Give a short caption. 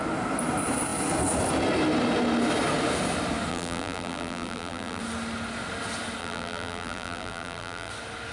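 EF64 electric locomotive passing close on a curve.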